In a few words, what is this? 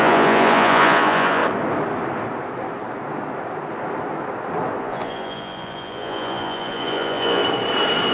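aircraft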